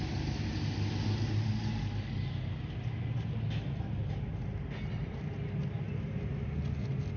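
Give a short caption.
Steady low rumble of road traffic, motor vehicles running and passing.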